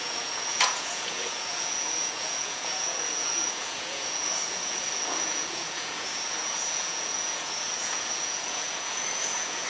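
Steady high-pitched insect trill over background hiss, with one sharp click a little over half a second in.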